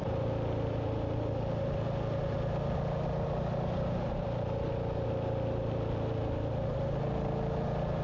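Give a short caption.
Royal Enfield Meteor 350's single-cylinder engine running steadily under way, heard from the rider's position.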